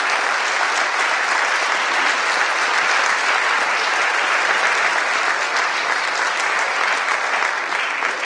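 Audience applauding steadily: a dense patter of many hands clapping at once.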